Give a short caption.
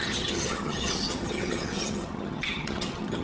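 Close-up mouth sounds of chewing seafood: wet smacking with several sharp clicks.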